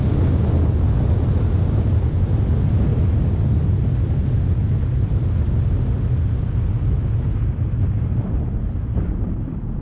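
Wind rushing over a microphone mounted on the hood of a Lamborghini Huracán as the car slows from about 85 to 35 mph, with road and engine noise beneath. The low rumble eases gradually as the speed drops.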